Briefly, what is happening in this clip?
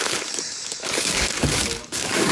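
Plastic packaging crinkling and rustling as a hand rummages through sealed packs of raw dog food in a plastic-lined box.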